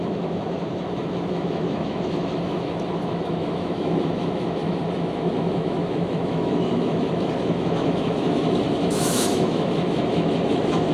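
Two EMD GP38-2 diesel locomotives running as they pull a freight train slowly toward the listener, their low engine rumble growing steadily louder. A short hiss about eight and a half seconds in.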